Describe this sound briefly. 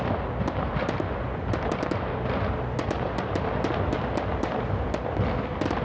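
Fireworks display: a continuous barrage of many rapid pops and crackles from small bursting shells, with no pauses.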